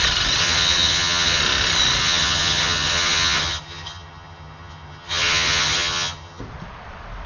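A saw cutting through an apple tree branch: one long cut of about four seconds that stops, then a second short cut of about a second.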